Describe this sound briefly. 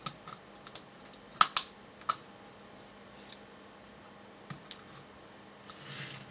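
Seagate Barracuda ATA III hard drive's metal case being handled and worked on during disassembly: irregular small sharp clicks and taps.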